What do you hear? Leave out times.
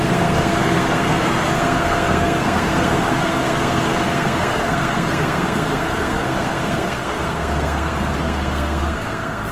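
A John Deere tractor's diesel engine runs steadily, with a steady whine over its drone.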